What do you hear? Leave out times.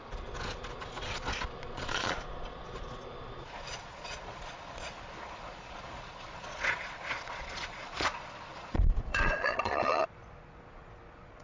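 Knife blade crunching through the crisp batter crust of a fried chicken leg.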